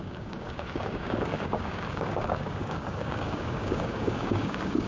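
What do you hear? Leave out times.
Chevrolet Astro minivan rolling slowly over loose gravel: the tyres crunch steadily, with many scattered pops and clicks of stones.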